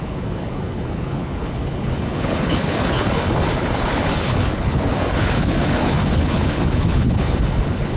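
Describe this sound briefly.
Big ocean waves surging in and breaking against the rocks and concrete blocks at the foot of a breakwater.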